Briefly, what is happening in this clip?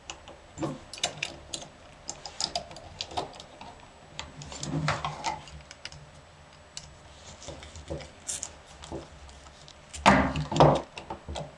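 Small steel parts of a 1930s Remie Scout portable typewriter's carriage clicking and clattering as they are handled and fitted by hand.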